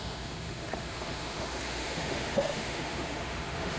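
Steady wash of gentle surf along the beach. About two and a half seconds in, a single sharp click from the clear plastic rod box being handled, with a fainter click near the first second.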